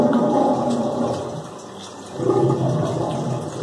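Two rough, breathy vocal rushes from a man, each about a second long: one at the start and one just past halfway.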